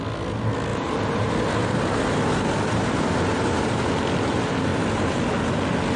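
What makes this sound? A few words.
racing karts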